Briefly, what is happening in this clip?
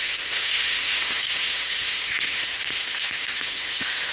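Rain falling, a steady hiss of drops.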